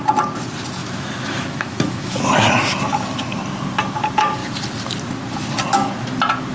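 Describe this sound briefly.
Hand tools and small metal engine parts clinking, knocking and scraping at irregular intervals while a small-engine carburetor is unbolted.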